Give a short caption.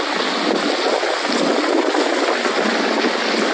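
Small waves washing and fizzing against a rocky shoreline, a steady hiss full of fine crackles.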